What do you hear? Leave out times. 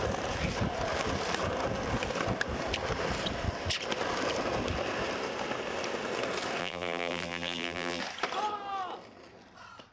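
Skateboard wheels rolling over asphalt, a continuous loud rumble, broken by a few sharp clacks of the board.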